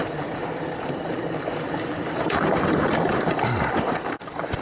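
Fat-tire e-bike riding over a rough trail: a low rolling rumble, then a sharp knock about halfway in followed by a run of clatters and rattles. The sound cuts out for an instant near the end.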